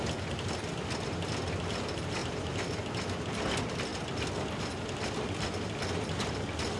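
Cab noise of a ČSD class 423.0 steam locomotive under way: a steady running rumble with irregular small rattles and knocks of the cab fittings and running gear.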